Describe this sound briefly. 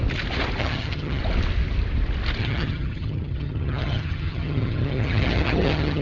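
Wind buffeting the microphone on a boat at sea, in uneven gusts over a low rumble, with the wash of water around the hull.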